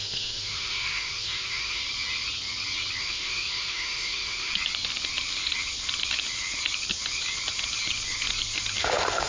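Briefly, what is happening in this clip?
Night-time jungle ambience of croaking frogs and chirping insects over a low steady hum, with scattered clicks and knocks.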